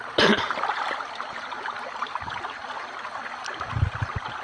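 Steady rush of flowing river water. A short, sharp noise about half a second in, and a few low, dull thumps near the end.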